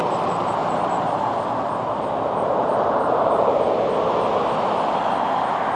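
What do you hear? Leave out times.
Road traffic noise from trucks and cars approaching on a two-lane road: a steady rush of engines and tyres that dips slightly and swells again. No horn sounds.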